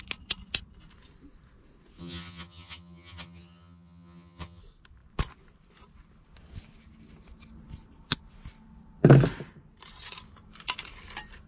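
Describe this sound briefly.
Hand tools and wires being handled while wiring at a furnace cabinet: scattered small clicks, rustles and scrapes.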